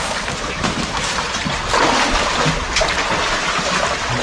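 Shallow brook water running steadily, with a few splashes and knocks from footsteps in the stream bed.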